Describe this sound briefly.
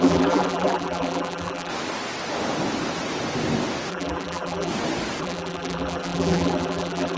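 Steady rain.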